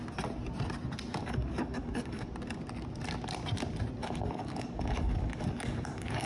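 Cardboard 2022-23 Panini Prizm Basketball mega box being handled and opened: an irregular run of small clicks, taps and scrapes of card stock as the flaps and insert are pulled and the box is turned over.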